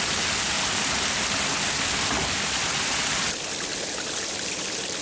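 Stream water running into a hydroelectric supply canal at an inlet, a steady rushing hiss that turns quieter and duller about three and a half seconds in.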